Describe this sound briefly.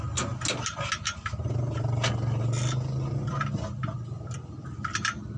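Wrench clicking and clinking on the clutch cover bolts of a Mitsubishi L300 as the clutch cover (pressure plate) is unbolted, with irregular metal clicks throughout over a steady low hum.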